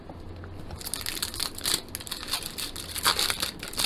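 Foil wrapper of a Topps Chrome trading-card pack crinkling and tearing as it is ripped open, starting about a second in, with a sharp rip near the end as it gives way.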